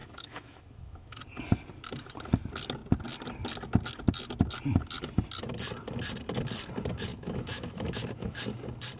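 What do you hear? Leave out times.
Ratchet wrench with a 10 mm socket clicking in quick runs as it undoes small mounting nuts.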